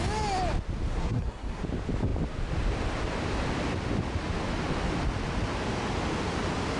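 Steady rush of river water spilling over a low weir, with wind buffeting the microphone.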